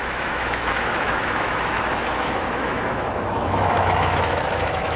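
A car approaching on a road, its engine and road noise building to a peak about four seconds in, then easing off.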